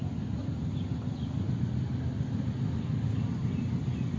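Wind buffeting an outdoor microphone: a steady low, irregular rumble, with a few faint high chirps from small birds.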